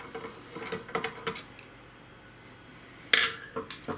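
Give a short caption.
Scattered small metal clicks and clinks as a screwdriver works the screws of a graphics card's metal backplate and the backplate is eased off.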